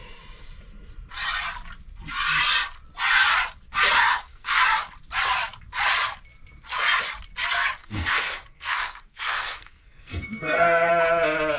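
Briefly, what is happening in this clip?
A goat milked by hand into a metal bowl.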